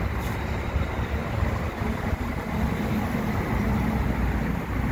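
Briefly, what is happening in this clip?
EXO commuter train arriving at a station stop.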